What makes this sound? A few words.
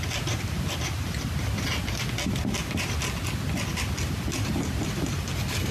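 pen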